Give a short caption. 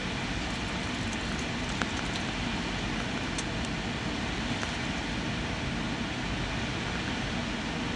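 Steady roar of an Airbus A320's engines and rushing air, heard from inside the passenger cabin on final approach to landing.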